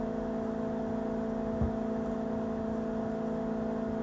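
Steady electrical hum with a faint hiss beneath it, and one soft click about two seconds in.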